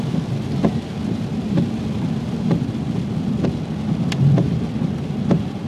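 Rain on a moving car and its tyres on the wet road, heard from inside the cabin: a steady low rushing hum broken by sharp ticks about once a second.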